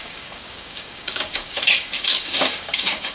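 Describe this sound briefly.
Metal tools being handled against a steel pulley and frame.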